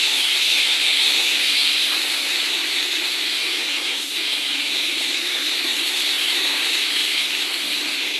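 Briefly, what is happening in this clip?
Compressed-air paint spray gun hissing steadily as it sprays a car body panel, with a low steady hum beneath the hiss.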